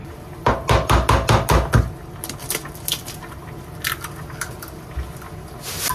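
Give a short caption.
Kitchen handling sounds: rustling and the clatter of dishes and cookware.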